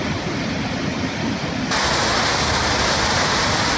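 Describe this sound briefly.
Waterfall rushing in a steady, even hiss.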